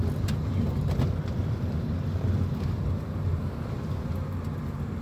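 Steady low rumble of a moving car heard from inside the cabin: engine and tyre noise on a rough road, with a couple of light knocks about half a second and a second in.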